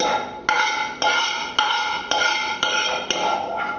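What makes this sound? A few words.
spoon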